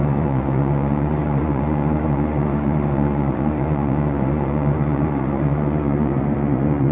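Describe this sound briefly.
Steady airliner cabin noise from a window seat: engines and rushing air.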